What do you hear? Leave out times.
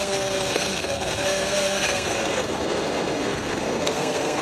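Rotax two-stroke kart engine at racing speed. Its pitch climbs on the straights and drops as the driver lifts for corners, rising and falling over and over.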